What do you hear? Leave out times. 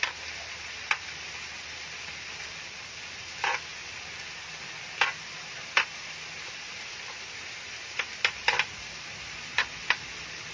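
Chicken and rice sizzling steadily on a round grill pan over a portable gas stove as they are stir-fried.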